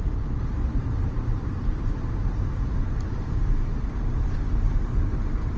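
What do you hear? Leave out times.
Steady low rumble of a car driving at speed on a highway, heard from inside the cabin: tyre, road and engine noise.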